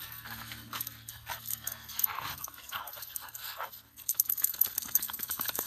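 Two dogs play-wrestling, with dog sounds and their paws scuffling in wet sand. A dense run of quick scuffling clicks starts about four seconds in.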